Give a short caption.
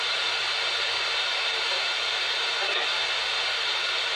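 Handheld spirit box (radio-sweep ghost box) giving out a steady static hiss.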